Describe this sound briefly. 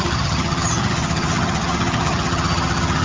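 Farm tractor's diesel engine running steadily under load while pulling a tine cultivator, heard from inside the cab.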